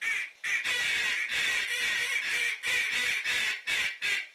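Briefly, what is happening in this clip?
Two hand-blown duck calls played together: strings of short, loud quacks.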